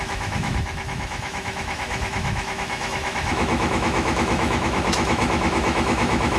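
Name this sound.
boat engine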